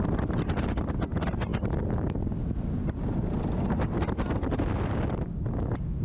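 Wind blasting the microphone of a camera riding on a quad-bike-style roller coaster car at speed, over the steady rumble of the car on its steel track, with frequent short clatters.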